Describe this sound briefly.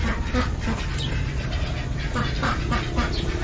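Light clicks and clinks of hand tools on bolts and a hose clamp in a car's engine bay, with poultry calling in the background over a low steady hum.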